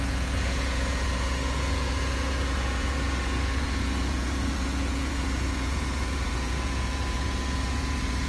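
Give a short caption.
Mitsubishi Minicab kei truck's engine idling steadily, a low even hum.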